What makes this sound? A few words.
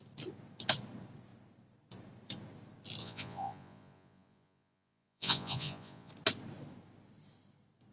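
computer mouse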